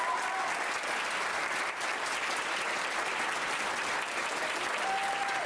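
Large crowd in a hall applauding loudly and steadily, with a couple of held cheers or whoops rising over the clapping, one fading out about half a second in and another near the end.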